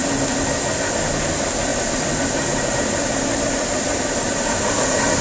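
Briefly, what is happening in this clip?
Separator film slitting machine running: a steady mechanical noise with a constant high whine and a lower hum that comes and goes.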